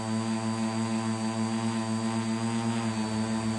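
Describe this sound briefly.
Quadcopter's electric motors and propellers whining in flight, several steady tones together that shift in pitch a few times as the throttle changes, with a pulsing beat between the motors.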